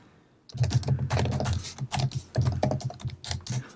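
Quick typing on an Apple Magic Keyboard: a fast run of keystrokes that starts under a second in and goes on almost to the end.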